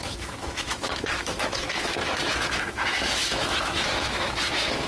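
Paper and clear plastic envelope sleeves rustling as a paper tracker card and prop money are handled and slid into a cash-envelope binder pocket, with many small taps and clicks. The rustling is thickest from about two seconds in to near the end.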